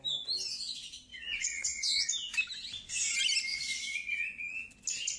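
Oriental magpie-robin singing: a continuous, varied run of whistled phrases and rapid trills.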